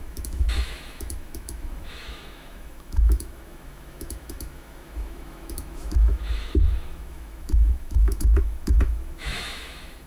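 Computer mouse clicks and keyboard taps, irregular and close to the microphone, with a few dull desk thumps and soft breaths between them.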